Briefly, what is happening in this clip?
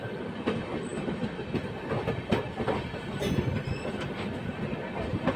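Passenger train wheels rolling on the track, heard from an open coach doorway: a steady rumble with irregular clicks and clacks as the wheels run over rail joints and points.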